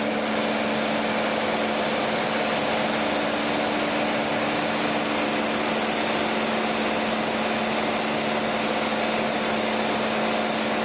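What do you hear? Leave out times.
Piper Cherokee Warrior II's four-cylinder Lycoming engine and propeller running steadily in flight, heard inside the cabin as a constant drone with a few held tones over a steady rush of noise.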